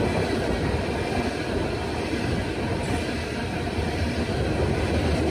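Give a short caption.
Covered hopper cars of a freight grain train rolling past at speed: a steady rumble and clatter of steel wheels on the rails that swells and eases as the cars go by.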